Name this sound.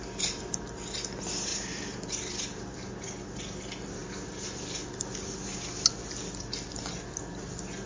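cat chewing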